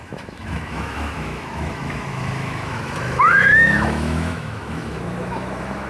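Small trail motorcycle's engine pulling away and accelerating, its pitch climbing and stepping as it changes gear. About three seconds in, a loud high-pitched squeal rises and falls for about a second over the engine.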